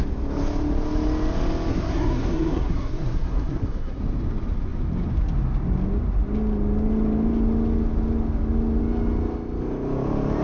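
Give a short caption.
Chevrolet Camaro ZL1's supercharged 6.2-litre V8 under hard acceleration on track, heard from inside the car.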